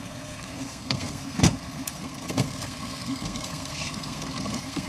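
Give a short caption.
Yamaha 9.9 outboard motor idling steadily, with a few sharp knocks and clicks over it.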